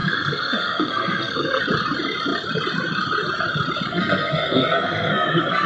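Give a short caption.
Fire truck's hydraulic system running, a steady mechanical whir with some rattle.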